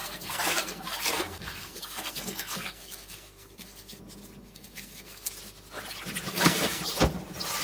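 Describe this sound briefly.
Water sloshing and splashing in a stainless steel bowl as gloved hands swish and squeeze a T-shirt in it, rinsing the bleach out.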